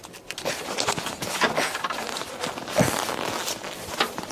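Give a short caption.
Old seat cover on a Rover P6 seat being pulled and peeled away from the foam it is glued to: faint rustling and short tearing rasps as it comes loose.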